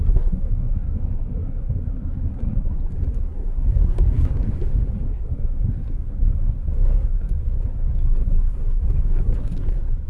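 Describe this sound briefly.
Hino Selega LKG-RU1ESBA coach's straight-six diesel running, heard inside the passenger cabin: a steady low engine and road rumble.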